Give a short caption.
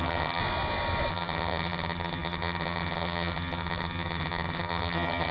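Radio-controlled model airplane's motor heard from the onboard camera, running at a steady high pitch over wind rush on the airframe.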